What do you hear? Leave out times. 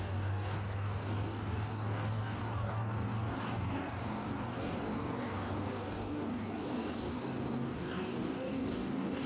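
Steady high-pitched insect chorus in the woods.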